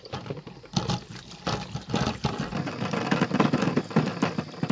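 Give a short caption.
Glass marbles and a larger ball rolling and clattering down clear plastic channels and pipes of a marble run.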